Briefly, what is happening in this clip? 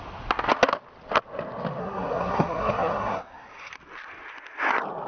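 Skateboard wheels rolling on smooth concrete.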